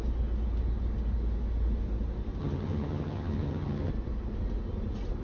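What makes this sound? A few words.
car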